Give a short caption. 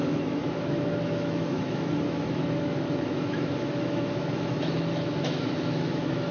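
Scattered clicks, knocks and door sounds.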